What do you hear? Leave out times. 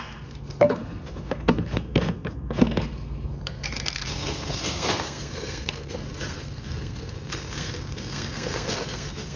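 Clear storage jars being handled and wiped with a tissue, crinkling, with sharp taps and clinks of the containers on the countertop.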